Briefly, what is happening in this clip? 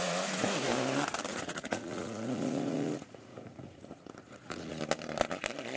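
Rally car engine at high revs as the car slides past on a loose dirt stage, with a noisy rush of dirt and gravel thrown from the tyres. The engine note climbs.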